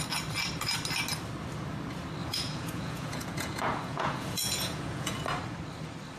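Metal spoon clinking and scraping against a metal mesh strainer and a stone molcajete while crushed mint is strained: a quick run of light clicks at first, then about five separate clinks.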